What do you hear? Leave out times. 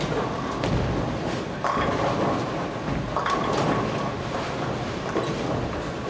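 Bowling alley din.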